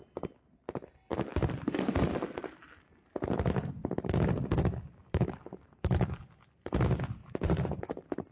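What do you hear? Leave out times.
A distant fireworks show of aerial shells bursting in rapid succession: a dense run of booms and crackling bangs, often overlapping into barrages, each trailing off in a ringing echo.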